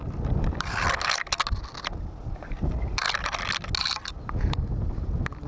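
Wind rumbling on a phone's microphone, with irregular crunching knocks and rustles from the phone being handled against the tree and comb.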